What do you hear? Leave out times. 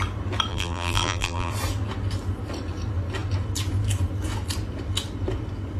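Bamboo chopsticks clicking and scraping against a ceramic rice bowl and plate while rice and stir-fry are eaten.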